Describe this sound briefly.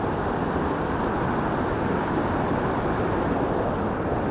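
Steady rush of white water from the Bow River's rapids and falls, an even, unbroken sound.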